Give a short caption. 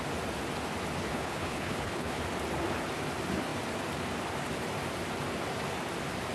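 Heavy rain falling steadily on a building rooftop: a constant, even hiss of drops.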